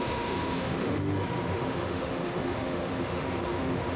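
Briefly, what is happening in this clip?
Doosan Puma TT1800SY CNC lathe running a machining cycle, with coolant spraying inside the enclosure: a steady mechanical drone with a constant whine.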